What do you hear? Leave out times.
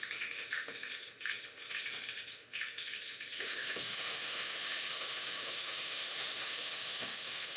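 Green chillies crackling in hot oil in an aluminium pot.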